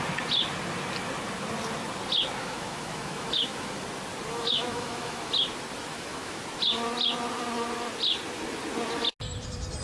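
Honeybee buzzing in flight, a low hum that swells about two-thirds of the way through. Short high chirps sound over it about once a second, and the sound cuts off abruptly near the end to a different, quieter background.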